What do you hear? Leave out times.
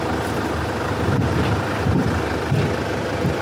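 Van engine idling steadily, heard from inside the cabin.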